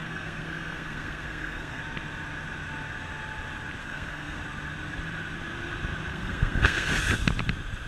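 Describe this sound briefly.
Heavy lorry's diesel engine running as the low-loader rig pulls slowly past.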